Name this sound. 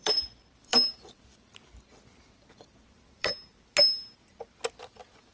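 hatchet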